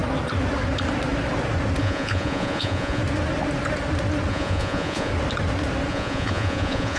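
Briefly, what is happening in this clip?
Close-up chewing and lip-smacking of chicken eaten by hand.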